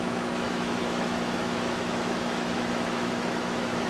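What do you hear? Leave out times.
Light aircraft's propeller engine running steadily in cruise flight: a constant drone with a low, even hum, mixed with rushing airflow noise.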